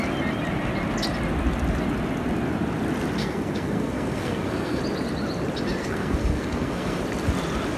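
Small waves lapping against a rocky river shore: a steady wash of water noise. A few low bumps hit the microphone about six and seven seconds in.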